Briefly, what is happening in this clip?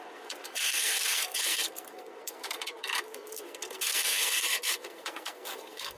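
Cordless drill boring through clamped metal pieces.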